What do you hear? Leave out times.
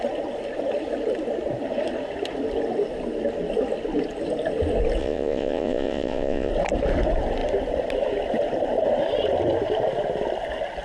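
Water gurgling and bubbling in a continuous, busy churn, with a few dull low thumps.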